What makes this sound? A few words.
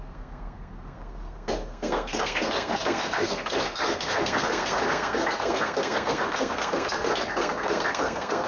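applause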